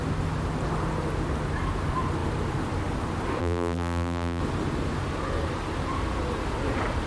Ferry Ln, United Kingdom - Riverside Meditation, South Stoke
Riverside meditation on the banks of the Thames at South Stoke on a sunny Tuesday afternoon. The wind rustling the bushes overhanging the river is layered with the sounds of pleasure boats and trains passing by, aircraft from nearby RAF Benson and Chiltern Aerodrome, and people relaxing in the gardens of the properties on the opposite side of the river. Recorded on a Tascam DR-40 using the on-board microphones (coincident pair) and windshield.
15 August 2017